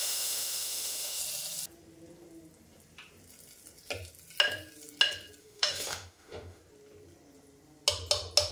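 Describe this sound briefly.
Hot tempering of dried red chillies and curry leaves poured into lentils and spinach in a clay pot.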